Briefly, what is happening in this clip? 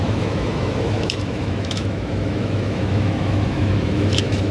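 Steady electrical hum of a refrigerated drinks cooler's fan and compressor, with a few short light clicks scattered through it.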